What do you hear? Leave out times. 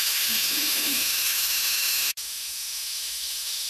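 T-bone steak sizzling steadily in hot olive oil in a cast iron skillet over high heat, its freshly flipped side searing.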